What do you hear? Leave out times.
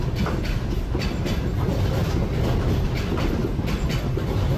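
Subway train running past on an elevated steel structure: a steady rumble, with the wheels clattering over the rail joints.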